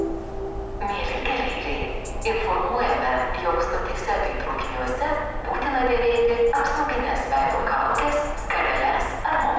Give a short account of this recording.
Vilnius train station platform sounds; recorded with ZOOM H5.